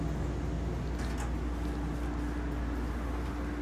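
Steady low hum and rumble inside a stationary Amtrak passenger car, with a faint steady tone running under it.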